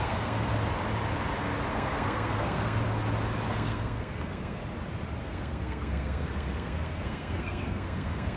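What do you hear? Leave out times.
Outdoor city ambience.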